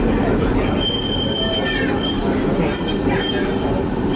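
Tram running along its rails, heard from inside the car: a steady rumble with short high-pitched wheel squeals about a second in and again near the end.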